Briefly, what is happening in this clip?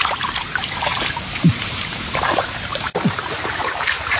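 Shallow water splashing and trickling in irregular bursts as it is stirred by hand.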